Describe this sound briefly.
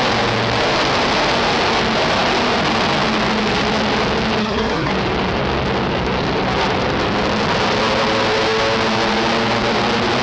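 TC2000 touring-car engines running hard on the circuit, a continuous loud engine noise with pitch sweeps as cars pass, loud enough to saturate the recording.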